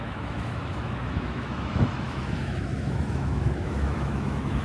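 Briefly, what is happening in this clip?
Outdoor street ambience: a steady low rumble.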